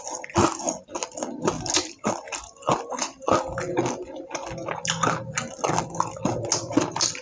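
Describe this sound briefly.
Crispy deep-fried catfish being bitten and chewed close to a clip-on microphone: irregular sharp crunches and crackles throughout.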